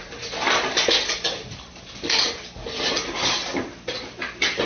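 Small plastic toy pieces being handled and moved about, giving a scatter of light clicks and rustles.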